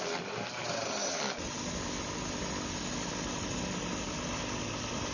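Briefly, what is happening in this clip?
Bench grinder running while a metal motorcycle clutch sprocket is pressed against its wheel to grind it clean. The motor's pitch dips and recovers again and again as the part is pushed in.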